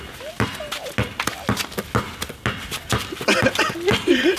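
Basketball being dribbled in a steady rhythm, about two bounces a second, with faint voices briefly in the middle.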